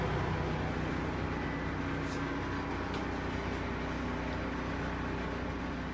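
Steady low machine hum made of several steady tones, with two faint clicks in the middle.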